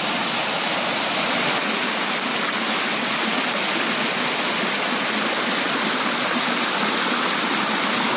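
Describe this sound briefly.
Small waterfall tumbling over stepped rock ledges and the shallow stream riffling over stones below it, a steady even rush of water. The river is running low in dry weather.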